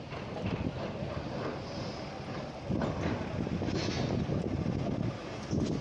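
Wind buffeting the microphone in irregular gusts, louder from about three seconds in and with a strong gust just before the end.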